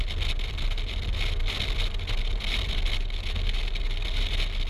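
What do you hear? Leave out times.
Car driven at speed, heard through a camera mounted outside the car: heavy wind buffeting on the microphone, with the engine's note faintly rising and falling beneath it.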